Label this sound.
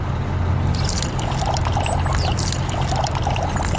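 water pouring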